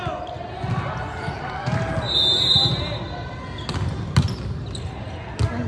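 A referee's whistle blows once, short and steady, a little over one and a half seconds in. About two seconds later comes a sharp smack of a hand striking a volleyball, the serve, with a few more ball hits around it. Shouting and talking voices run underneath.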